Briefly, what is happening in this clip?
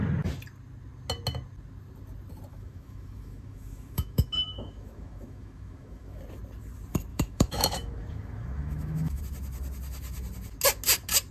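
A metal mesh sieve and utensils clinking against a glass mixing bowl, with scattered taps and a short scrape.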